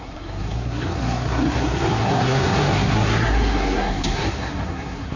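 Tractor diesel engine revving up under heavy load, rising in pitch and loudness for about three seconds and then dropping back. It is a tractor pulling a second tractor out of deep mud by a chain.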